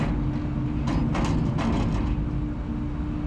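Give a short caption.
John Deere tractor's diesel engine running steadily while potatoes tumble out of the raised Krampe tipper body onto the heap.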